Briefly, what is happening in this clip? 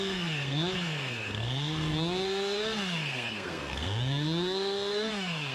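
Two-stroke chainsaw bucking a thin sapling log into short lengths: the engine runs at high revs and its pitch sags and recovers over and over as it bites through each cut.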